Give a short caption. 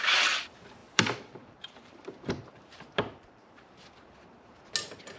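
Irregular clicks, taps and short scraping rustles of wiring being handled and pushed into an open circuit-breaker panel, with pauses between.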